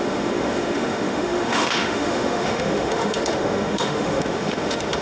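Metal handling noises from a Citroën DS19 brake accumulator sphere being seated in a steel clamp plate: a brief scraping rattle about one and a half seconds in, then a few sharp metallic clicks. A steady hum runs underneath.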